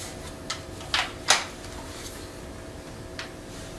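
Sharp metallic clicks and clacks from handling the action of a Black Aces Tactical Pro Series X semi-automatic 12-gauge shotgun: about four in the first second and a half, then one more near the end.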